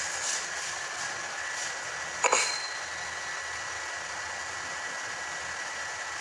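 Steady hiss of background room noise with a faint, thin, high steady tone, and one sharp click about two and a half seconds in.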